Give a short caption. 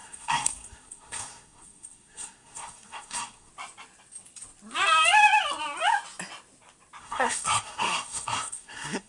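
Dogs play-fighting, a chocolate Labrador and a miniature pinscher.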